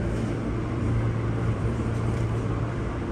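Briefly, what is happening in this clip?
Alstom R160A subway car running steadily through a tunnel: the even rumble of wheels on rail with a constant low hum underneath.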